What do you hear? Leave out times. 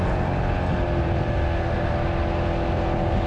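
Italika D125 125cc mini scooter running at cruising speed under a steady low rush of wind and road noise.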